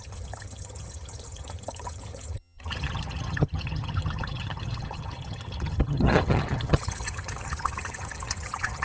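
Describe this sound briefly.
Pork curry bubbling as it simmers in an aluminium pot, a soft steady bubbling with small pops.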